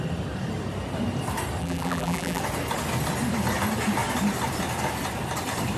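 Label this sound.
packaging machine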